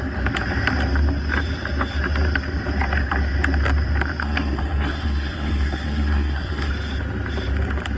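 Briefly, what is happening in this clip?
Steady airflow rushing over the microphone of a hang glider in flight: a heavy, unbroken low wind rumble with a hiss above it and occasional light ticks.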